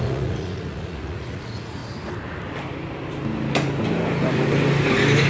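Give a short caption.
Yamaha NMAX scooter's single-cylinder engine idling steadily while it warms up after a coolant top-up.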